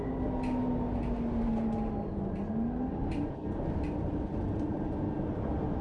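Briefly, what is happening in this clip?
Alexander Dennis Trident double-decker bus running, heard from inside on the upper deck. The engine and driveline drone along with whines that rise and fall in pitch as the bus speeds up and slows.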